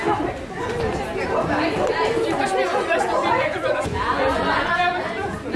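A group of people chattering at once, several voices overlapping with no single speaker standing out.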